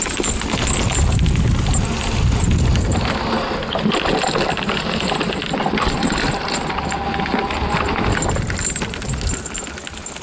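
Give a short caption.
Hardtail e-mountain bike rolling fast down a dry trail: tyres crunching through fallen leaves and the bike clattering over roots and bumps, with rumbling wind on the microphone.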